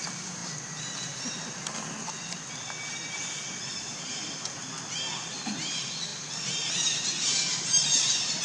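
Baby macaque squealing: short, high, rising-and-falling squeals that start sparse and come thick and fast in the last few seconds.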